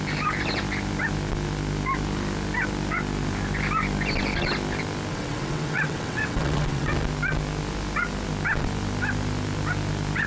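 Rainforest animal calls: many short, high chirps scattered throughout, over a steady low hum. A few sharp knocks come around the middle.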